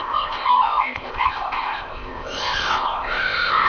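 Several voices shouting and calling out on a lacrosse field during play, overlapping, with a loud call about three-quarters of a second in and more calling toward the end.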